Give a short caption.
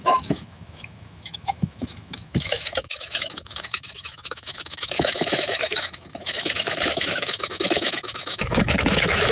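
Wire whisk beating egg whites in a stainless steel pot: a rapid, steady scraping and clatter of the whisk wires against the metal. It starts light and sparse.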